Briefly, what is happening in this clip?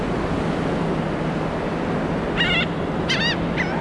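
Laughing gulls calling over steady surf.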